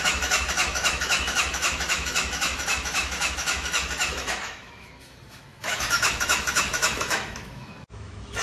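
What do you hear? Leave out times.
Electric starter cranking a Honda CBR250R's single-cylinder engine in three goes, a long one, a short one and a longer one, with an even pulsing rhythm, each stopping abruptly. The engine does not catch.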